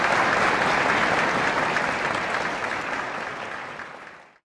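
Audience applauding in a steady, dense patter that fades over its last second or so and is cut off abruptly about four and a half seconds in.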